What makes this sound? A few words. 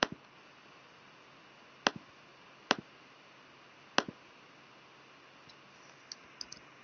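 computer mouse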